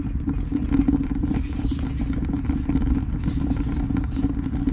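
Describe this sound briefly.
Gravity-fed wood-pellet rocket burner of 304 stainless steel burning hard: the steady low rumble of its draft, with a few sharp crackling pops from the burning pellets.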